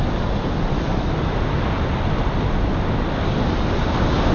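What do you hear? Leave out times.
Ocean surf washing and churning in a steady rush, with wind buffeting the microphone.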